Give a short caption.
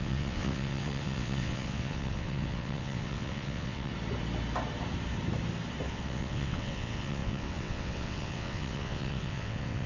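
Hitachi Zaxis 470R hydraulic excavator's diesel engine running steadily under load.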